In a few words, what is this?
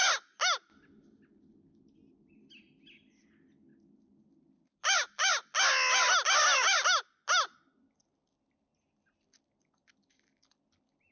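crow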